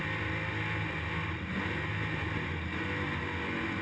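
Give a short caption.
IMCA stock car's V8 engine running hard under racing load, heard from inside the car, a steady loud engine note that rises and falls slightly in pitch around the dirt oval.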